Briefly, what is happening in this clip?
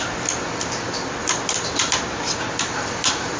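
Small screwdriver working a tiny screw inside a MacBook Pro's aluminum battery bay.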